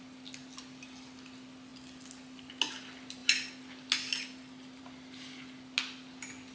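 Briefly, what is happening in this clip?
Cutlery clinking and scraping against a plate in scattered, irregular clicks while eating.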